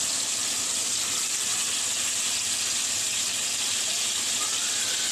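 Marinated chicken leg pieces sizzling steadily in hot oil in a karahi, a constant high hiss of shallow frying.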